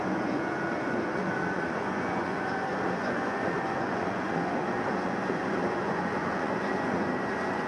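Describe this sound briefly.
Nishitetsu electric train running steadily at speed, heard from inside the passenger car: even rolling and running noise with a faint motor whine that drifts slowly in pitch.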